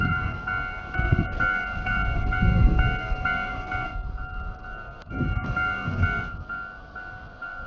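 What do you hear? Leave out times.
JR Hokkaido 721 series electric train approaching the station, with uneven low rumbling and gusting throughout. A steady high ringing tone with overtones holds unchanged the whole time.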